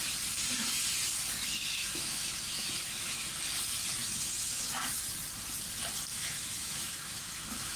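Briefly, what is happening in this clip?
Minced chicken sizzling as it fries with onions and spices in a non-stick pan, stirred and broken up with a wooden spatula, with a few short scrapes of the spatula against the pan.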